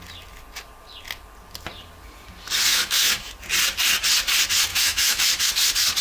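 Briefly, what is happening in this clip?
Sandpaper rubbing on the housing of an old Solingen pocket knife.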